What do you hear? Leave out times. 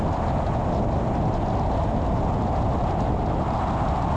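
Steady running noise of a car on the road, engine and tyre noise holding an even level throughout.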